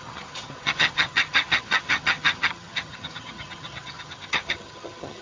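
A cat's paws and claws pattering and scratching on a rug as it whirls after its own tail: a quick run of light ticks, about six a second, for about two seconds, then a few scattered ones.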